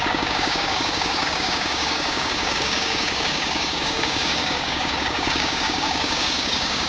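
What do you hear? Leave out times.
Single-cylinder diesel engine running steadily with a rapid knocking beat, driving a circular saw that rips a log lengthwise.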